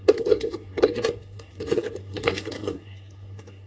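Diced cucumber pieces tipped into an empty plastic blender jar, landing in several bunches of soft knocks and clicks over about three seconds, with a low steady hum underneath.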